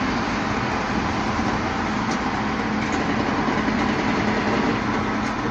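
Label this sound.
garbage truck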